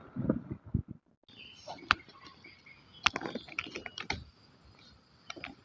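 Forest sounds: a steady high insect drone with scattered sharp clicks and ticks. There are a few low thumps in the first second, and the sound drops out briefly before the drone begins.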